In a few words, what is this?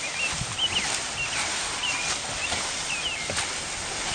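bird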